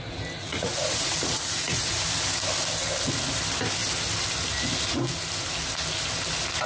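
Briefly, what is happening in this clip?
Chopped onions sizzling in hot oil in a nonstick pan, with a wooden spatula scraping and knocking against the pan as they are stirred.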